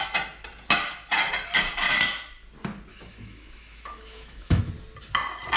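Ceramic plates clattering and clinking as one is taken out of a stack in a cupboard. A single sharp knock comes a little before the end, followed by more kitchen clatter.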